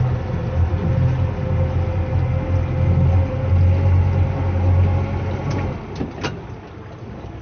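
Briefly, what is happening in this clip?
Tohatsu 80 outboard motor driving a speedboat at speed: a steady engine drone over rushing water.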